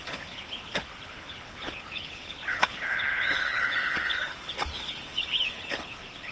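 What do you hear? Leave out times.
Chopping.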